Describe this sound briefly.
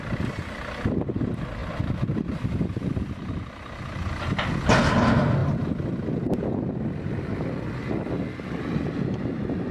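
Ploeger MKC-4TR tracked spinach harvester running steadily under load while its bunker tips into a container.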